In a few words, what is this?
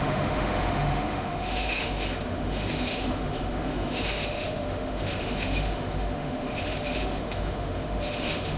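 water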